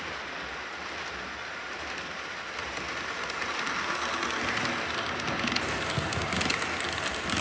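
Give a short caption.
Model freight train running past on layout track: its rumble grows louder.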